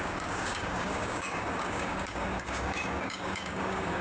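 Metal serving spoon clinking and knocking against a large metal cooking pot and a plate as biryani is dished out: irregular sharp knocks, several a second, over a steady low hum.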